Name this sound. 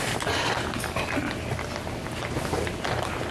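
plastic bag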